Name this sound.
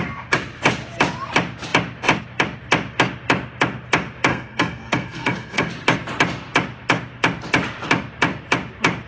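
hammer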